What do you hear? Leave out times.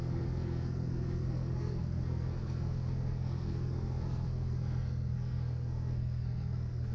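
Turbocharged six-cylinder engine of a Cessna Turbo 210 at full takeoff power, a steady low drone as the plane accelerates down the runway on its takeoff roll.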